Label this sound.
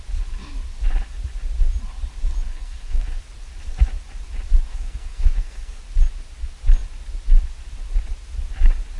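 rifle shot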